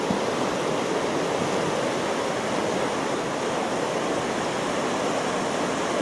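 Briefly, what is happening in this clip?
Steady rush of a shallow river running over gravel and small riffles.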